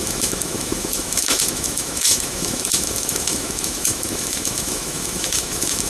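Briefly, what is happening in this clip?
Fireplace fire crackling: irregular sharp pops and snaps over a soft, low hiss, with a handful of louder pops scattered through.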